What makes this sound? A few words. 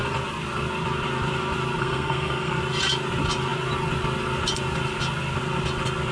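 arc welder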